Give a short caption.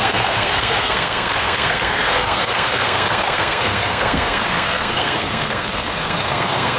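Hornby InterCity 125 model train running around the layout's track: a steady high-pitched hiss of motor and wheels on the rails, with scattered faint clicks.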